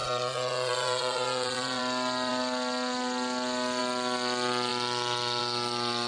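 Single-cylinder nitro glow engine of a large RC plane running steadily at high throttle in flight. It is a loud, even buzz with many overtones, its pitch holding nearly level and drifting only slightly.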